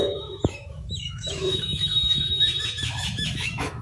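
High, thin whistling calls come and go over a low steady hum, then a German Shepherd puppy's sharp bark starts just before the end.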